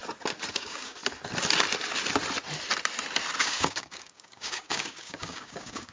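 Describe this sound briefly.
Cardboard box being opened by hand and brown packing paper inside crumpled and rustled while rummaging through it, with irregular crackles and a few sharp clicks.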